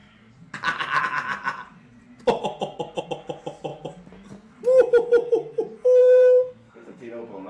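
A man laughing in several pulsing bursts, then a loud, steady held tone for about half a second near the end.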